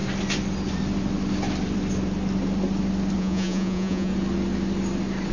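Scania OmniCity double-decker bus heard from inside the passenger saloon: a steady diesel drone with a constant hum, and a few light rattles or clicks.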